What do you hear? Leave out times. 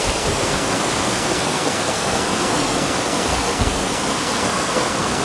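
Waterfall plunging down a rock face into a pool: a loud, steady rush of water.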